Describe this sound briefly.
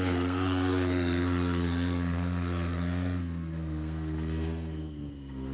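Modified off-road jeep's engine revving under way, its pitch wavering a little.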